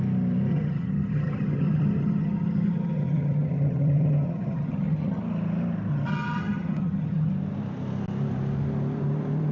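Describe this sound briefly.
Lamborghini Aventador LP700-4's V12 engine running, with small throttle blips.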